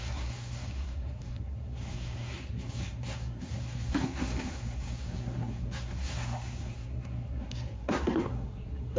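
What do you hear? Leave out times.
Soft plastic packing wrap and a cardboard box rustling and crinkling as wrapped parts are handled and lifted out, with a few sharp knocks of hard parts.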